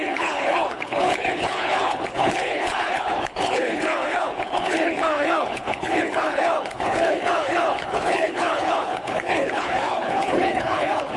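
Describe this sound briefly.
Football crowd in the stands shouting and cheering, many voices overlapping.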